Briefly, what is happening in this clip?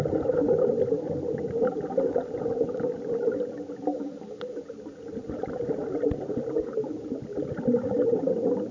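Scuba regulator breathing heard underwater.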